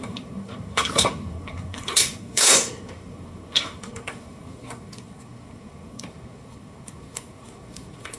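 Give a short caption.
Irregular clicks and clinks of hand work with metal parts and tools.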